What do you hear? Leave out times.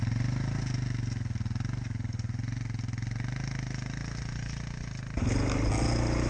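Dirt bike engine idling steadily, a Kymco quad's engine beside it, the combined engine sound slowly getting quieter.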